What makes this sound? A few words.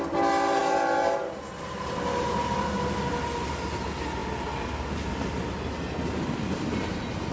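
freight train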